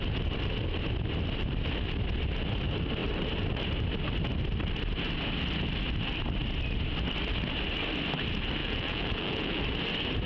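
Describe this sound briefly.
Passenger train coach running into a station, heard from an open window: a steady rolling noise with a constant high hiss or squeal, and wind on the microphone.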